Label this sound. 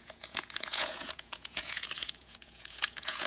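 card wrapper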